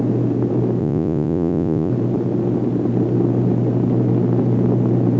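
Steady drone of a four-engined propeller airliner's engines in cruising flight, an even hum that does not change.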